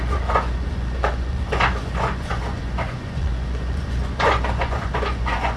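Coloured pencil scratching on sketchbook paper in a series of short, uneven strokes as hand-lettering is written, over a faint steady hum.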